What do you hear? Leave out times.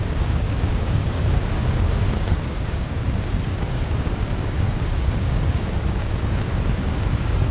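Steady rushing noise with a low rumble underneath, even in level throughout, with no distinct calls or impacts.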